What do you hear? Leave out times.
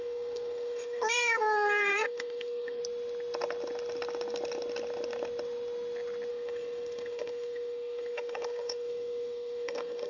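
Fast-forwarded sound of small screws being driven back into a laptop hard drive's metal caddy: faint scattered clicks over a steady single-pitch hum.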